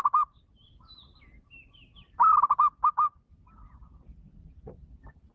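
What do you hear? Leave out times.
Zebra dove (perkutut) cooing.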